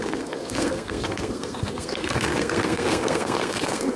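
Plastic hive-cover film and a cloth crinkling and rustling as they are lifted off the top bars of a beehive frame box, with many small crackles in the middle. A low steady hum of honeybees lies underneath.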